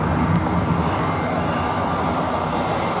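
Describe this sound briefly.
Twin-engine jet airliner passing low on final approach to land, its engines a loud, steady roar.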